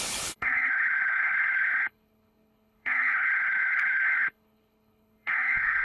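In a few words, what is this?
alert tone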